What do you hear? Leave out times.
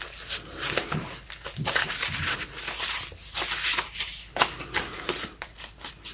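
Paper pages, tags and pockets of a handmade paper journal being turned and handled: paper rustling with many quick flicks and soft taps.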